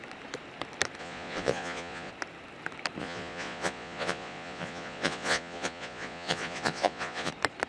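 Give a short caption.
Steady rain falling, with many sharp, irregular taps of individual drops landing close by.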